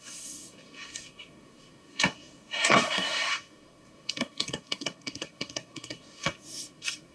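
Wooden futon-drawer parts and small assembly hardware being handled: a sharp knock, then a brief loud clatter as the board is set down, then a run of light clicks and taps, three or four a second.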